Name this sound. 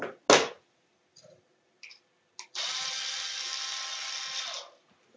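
power driver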